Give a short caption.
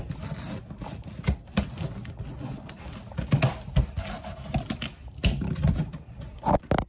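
A cardboard box being handled and opened by hand: irregular scraping, knocking and rustling of cardboard, with sharp knocks here and there.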